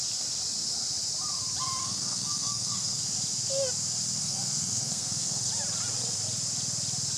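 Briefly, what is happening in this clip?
Steady high-pitched drone of insects.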